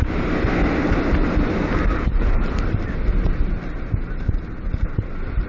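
Wind rushing and buffeting over the on-ride camera microphone while a B&M wing coaster train runs along its steel track, its wheels rumbling, with a string of sharp clacks in the second half.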